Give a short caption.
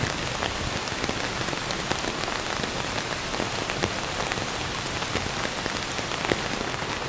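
Steady heavy rain, with scattered single drops tapping louder now and then.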